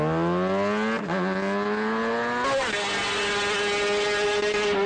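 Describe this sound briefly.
Kawasaki ZX-6R inline-four through a Scorpion RP1 slip-on exhaust, revved hard: the revs fall, climb in two quick sweeps.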